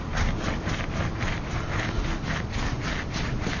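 Hands rolling a piece of soft bread dough back and forth on a plastic-coated tablecloth: a faint, rhythmic swishing rub, about four strokes a second.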